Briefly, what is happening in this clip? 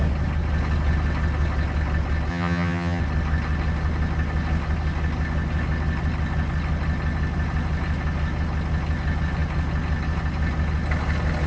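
1982 Oldsmobile Delta 88's 350 diesel V8 idling steadily. It is heard first from inside the cabin with a strong low hum.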